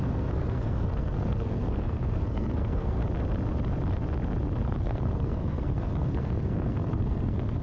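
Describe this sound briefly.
Wind rushing over the microphone on a Volantex Ranger 1600 RC plane in flight, loud and steady, with the plane's electric motor and propeller running beneath it as a faint steady whine.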